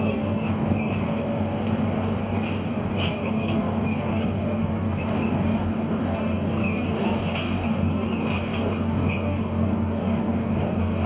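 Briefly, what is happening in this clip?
Scania DC9 five-cylinder diesel of a city bus pulling steadily under load uphill, heard from inside the bus.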